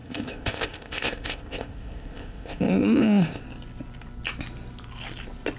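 Close-miked mukbang eating sounds: a person chewing a hot dog and fries with wet mouth clicks and smacks. About three seconds in comes a short, wavering hummed "mmm".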